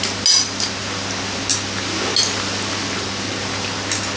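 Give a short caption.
Metal fork and spoon clinking against a plate while mixing noodles: several sharp, separate clinks.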